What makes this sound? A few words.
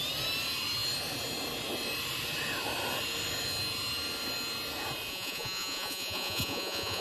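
vacuum cleaner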